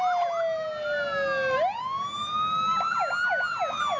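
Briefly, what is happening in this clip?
Several police motorcycle sirens sounding at once.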